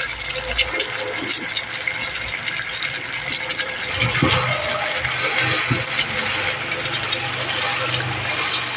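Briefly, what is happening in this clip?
Thick coconut-milk adobo sauce bubbling and popping as it simmers in a pan.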